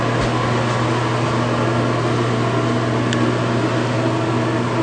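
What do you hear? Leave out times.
Steady low mechanical hum, unchanging throughout.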